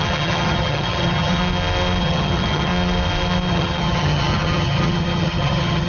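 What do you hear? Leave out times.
DJI Phantom 1 quadcopter's electric motors and propellers running, a steady multi-toned drone heard close up from the camera on the aircraft. The pitch shifts slightly a couple of times as it manoeuvres.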